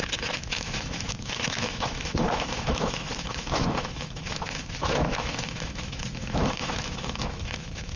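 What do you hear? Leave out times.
Blocks of coloured gym chalk being crumbled and crushed between bare fingers: a dense, irregular run of dry crunches and crackles as the chalk breaks into pieces and powder.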